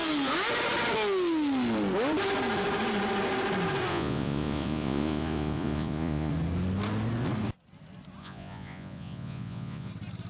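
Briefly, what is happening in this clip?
Several motorcycle engines revving, their pitch climbing and falling again and again as the throttles are blipped.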